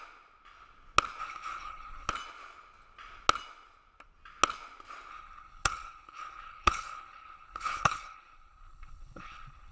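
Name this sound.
gunshot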